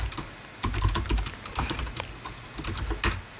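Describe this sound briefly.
Typing on a computer keyboard.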